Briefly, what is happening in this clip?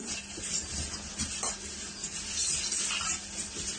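Christmas tree branches rustling and crackling unevenly as cats climb through them.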